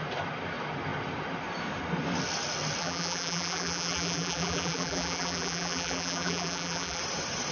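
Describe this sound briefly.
Metal lathe running, turning a stainless steel bar.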